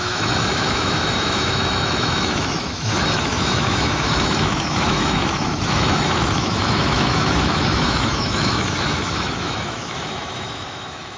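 Cordless drill spinning a wooden model engine: the drill motor's high whine speeds up and slows as the trigger is worked, over a dense rattle from the wooden engine's moving parts. It dips briefly twice, about two and a half and five and a half seconds in, and dies away at the very end.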